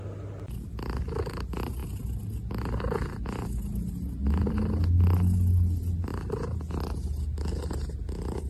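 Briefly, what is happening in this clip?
Tortoiseshell cat purring close up while being scratched on the head.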